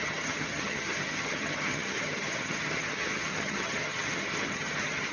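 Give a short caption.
Wooden dog slat mill running steadily under a trotting dog, an even, unbroken rattling hiss of the turning slats.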